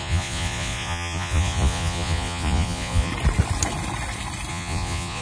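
A dense mass of small fish thrashing in shallow water in a concrete tank: a steady churning splash, full of small wet patters, like water on the boil.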